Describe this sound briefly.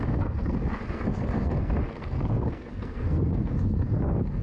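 Wind rumbling on an action camera's microphone during a mountain-bike descent, mixed with the clatter of the tyres and bike over a stony trail.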